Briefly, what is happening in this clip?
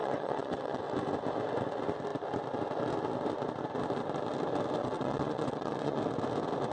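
Firecrackers burning beneath a paper hot-air balloon, popping in a dense, continuous crackle.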